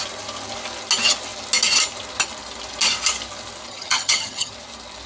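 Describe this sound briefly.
A long steel spatula scraping solid ghee out of a bowl and knocking against the bowl and an aluminium pressure cooker, giving about nine sharp clicks at irregular intervals. Underneath, grated carrots cooking in the open cooker give a steady faint sizzle.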